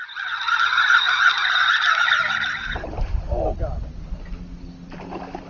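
Steady rushing water noise with a thin high whine, recorded by an underwater fishing camera as it moves through the water. About two and a half seconds in it cuts off abruptly and is replaced by the low, steady hum of a boat's motor.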